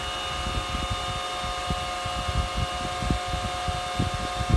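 Antminer S9 Bitcoin miner's 120 mm cooling fans running at full speed, a steady whine with several held tones, pushing almost 2,000 feet per minute. The fan's exhaust air buffets the microphone in irregular low gusts.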